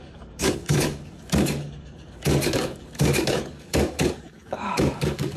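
Redcat 1959 Chevy Impala RC lowrider hopping on its servo-driven suspension, its wheels and chassis knocking and clattering on a wooden tabletop. About ten sharp knocks come irregularly, roughly one to two a second, and a low motor hum trails after several of them.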